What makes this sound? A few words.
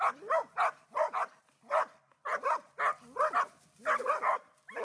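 dog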